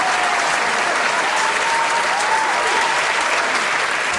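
A large crowd applauding: dense, steady clapping from many hands.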